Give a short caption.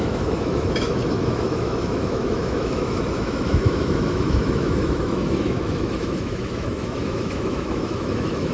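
Portable gas stove burner running under a clay pot, a steady low rushing noise, with a few light clicks.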